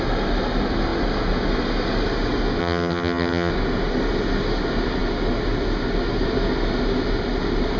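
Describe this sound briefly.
Steady wind rushing over the microphone on an open ship's deck, with a low rumble underneath.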